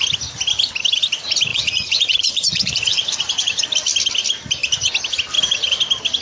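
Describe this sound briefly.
European goldfinch singing: a continuous run of rapid, high twittering notes with hardly a pause.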